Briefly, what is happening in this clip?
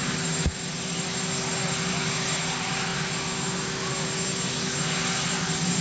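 Marine One helicopter's turbine engines running on the ground: a steady rushing noise with a low hum and a thin high whine.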